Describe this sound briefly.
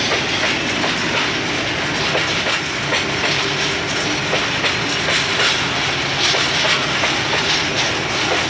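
Freight train of oil tank cars rolling past, wheels clicking steadily over the rail joints under a continuous rumble. The ALCO RSD-16 diesel locomotive's horn sounds from the head of the train.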